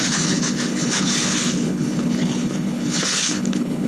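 Paper seed packet rustling and scraping as small seeds are shaken out of it into a palm: three short rustles, the loudest about three seconds in. A steady low hum runs underneath.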